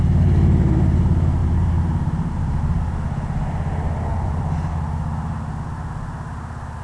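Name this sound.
vehicle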